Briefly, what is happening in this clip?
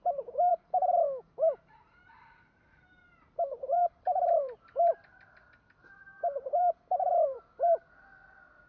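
Caged decoy spotted dove cooing.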